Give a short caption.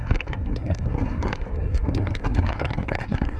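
Mountain bike rattling and clattering over rough trail under a heavy low rumble of wind on the rider's camera microphone.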